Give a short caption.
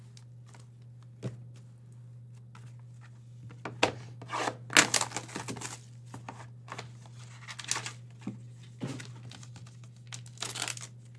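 Cardboard case of trading-card boxes being opened and its sealed boxes and packs handled.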